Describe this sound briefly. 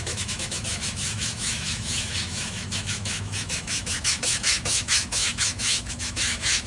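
Toothbrush bristles scrubbing soapy skateboard griptape in quick back-and-forth strokes.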